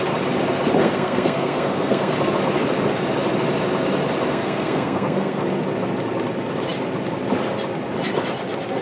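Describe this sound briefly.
NABI 416.15 transit bus running on its Caterpillar C13 ACERT diesel with a ZF six-speed automatic.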